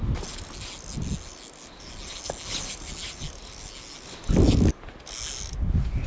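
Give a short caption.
Baitcasting reel being cranked, whirring and ratcheting in several short stretches.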